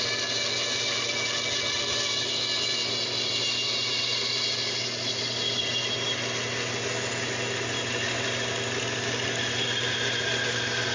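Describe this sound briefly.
Floor-standing bandsaw starting up suddenly and running with a steady motor hum.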